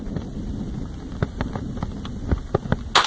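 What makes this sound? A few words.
rifle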